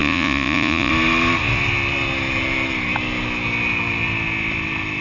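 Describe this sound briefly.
Yamaha YZ450F's single-cylinder four-stroke engine running under the rider.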